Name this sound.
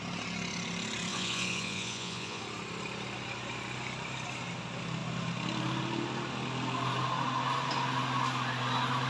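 truck engine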